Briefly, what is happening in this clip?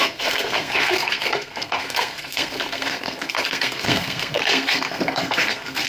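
Long latex modelling balloons squeaking and rubbing as they are twisted and bent by hand, in quick irregular squeaks and creaks.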